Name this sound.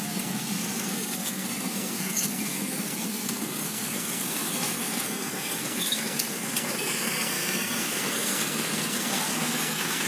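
motorcycle traffic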